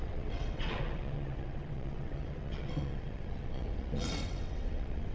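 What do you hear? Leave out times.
Narrowboat's diesel engine running steadily with a low, even throb, with several sharp knocks at irregular intervals.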